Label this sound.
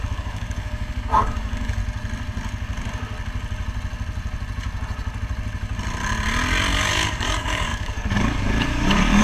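ATV engine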